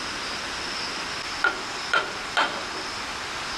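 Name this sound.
hammer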